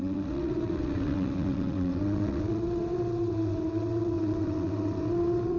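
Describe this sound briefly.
Onboard recording of an RC aircraft's electric motors and propellers whining.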